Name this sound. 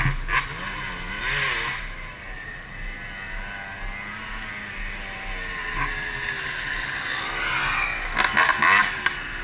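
dirt bike engine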